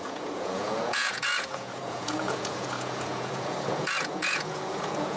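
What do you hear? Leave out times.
Industrial lockstitch sewing machine stitching in short spurts of a few stitches at a time.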